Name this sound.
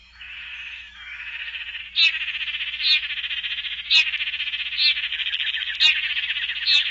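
manakin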